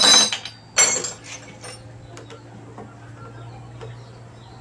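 Metal hand tools clinking against each other on a workbench: two sharp clinks in the first second, then a few faint ticks over a low steady hum.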